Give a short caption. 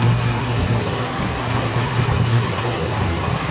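Sweet-and-sour chicken sauce bubbling in a frying pan as a spatula stirs it, over a steady low hum.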